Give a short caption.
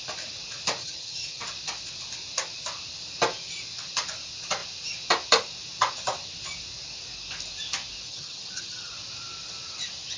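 Aseel pullet pecking at grain in a plastic crate: irregular sharp taps of the beak on the grain, often several in quick succession, over a steady high background hiss.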